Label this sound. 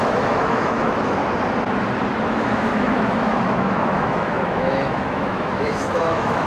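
traffic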